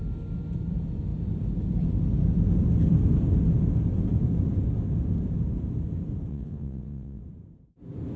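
Airbus A320 cabin noise as the airliner rolls along the runway: a steady low rumble of the jet engines and the airframe. It swells about three seconds in, eases off, then fades out briefly near the end.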